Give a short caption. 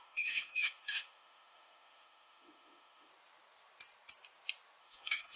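Mouse squeaking: short, high-pitched squeaks in quick clusters.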